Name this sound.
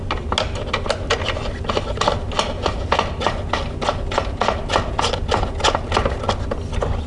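nut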